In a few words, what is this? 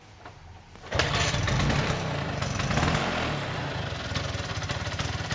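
scooter engine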